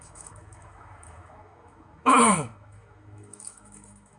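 A man's short voiced exclamation, sliding steeply down in pitch, about halfway through. Faint crinkling of plastic packaging as the sunglasses are handled comes before and after it.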